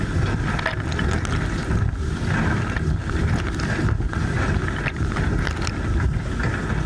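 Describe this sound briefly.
Dishwasher running mid-cycle, heard from inside the wash tub: water jets spraying against the racks over the pump's steady rumble.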